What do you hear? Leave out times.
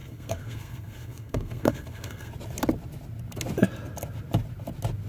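Wiring plug being pushed by hand onto a car heater blower motor's connector: scattered small plastic clicks and knocks at irregular intervals, over a faint low hum.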